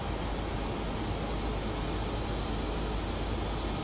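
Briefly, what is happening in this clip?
Steady flight-deck noise of a Boeing 737-400 on final approach with gear down and flaps at 30: a constant rush of airflow over a low rumble, holding an even level throughout.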